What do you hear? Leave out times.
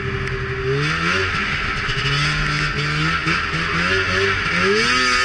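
Snowmobile engine running while side-hilling across a snow slope, its revs rising and falling with the throttle.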